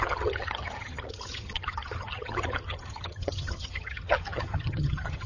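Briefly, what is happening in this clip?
Canoe being paddled: water trickling and dripping off the paddles and splashing along the hull.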